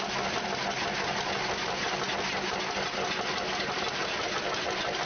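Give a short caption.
Vintage stationary hot-bulb engines running steadily, a continuous run of even, repeating knocking beats.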